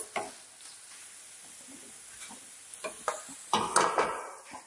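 Wooden spatula knocking and scraping in a nonstick frying pan of sambar tempering (mustard seeds, dried red chillies, shallots and curry leaves in coconut oil), with a faint sizzle. About four seconds in there is a louder clatter as the aluminium pressure-cooker lid and pan are moved on the stove.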